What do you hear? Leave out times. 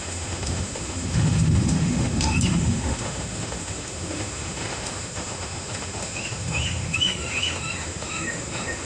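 Light rain almost stopping: a soft steady hiss with a constant high hum and a few scattered drip ticks.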